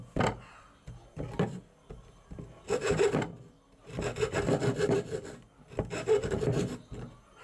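Hacksaw cutting into a bamboo pole: runs of quick back-and-forth rasping strokes broken by short pauses, with one sharp stroke near the end.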